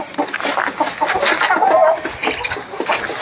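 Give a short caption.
Chickens clucking, with sharp clicks and rattles from handling a wire-mesh coop door.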